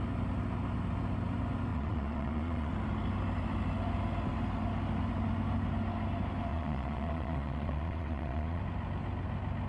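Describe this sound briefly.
Kubota L5240 tractor's diesel engine running steadily as the tractor moves off.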